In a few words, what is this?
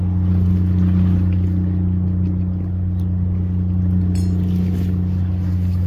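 tableware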